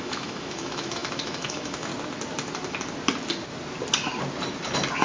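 Thin plastic water bottle crackling and clicking in the hand as it is drunk from and handled, with a scatter of small, sharp clicks that come thicker and louder from about two and a half seconds in.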